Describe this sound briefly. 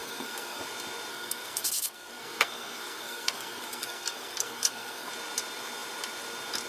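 A steady mechanical hum throughout, with scattered short knocks and clicks from a pine cabinet being handled and fastened with a cordless drill.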